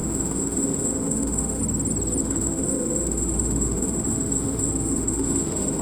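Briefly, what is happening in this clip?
Insects trilling: a continuous high buzz with a fast pulse in it. Underneath, a faint steady low tone fades in and out.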